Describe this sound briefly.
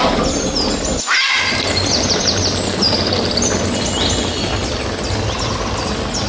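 Small birds chirping over and over in short, quick calls, over a steady background hiss.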